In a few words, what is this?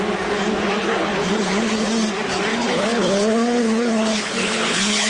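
motocross bikes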